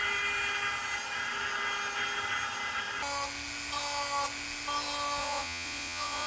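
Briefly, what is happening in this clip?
Electric power tools running on wood: first a router's motor with a steady high whine.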